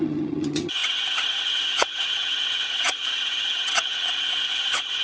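Nuts and bolts being fitted by hand to bolt a steel template down onto a steel plate: light metal clicks about once a second, over a steady high whine.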